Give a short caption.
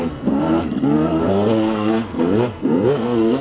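KTM 250 EXC two-stroke enduro engine at race pace, heard from on the bike, its pitch climbing and falling again and again as the throttle opens and shuts through the gears, with a few brief drops when the throttle is chopped.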